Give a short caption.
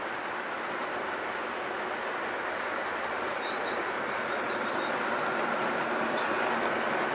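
OO/HO scale model trains running on the layout's track.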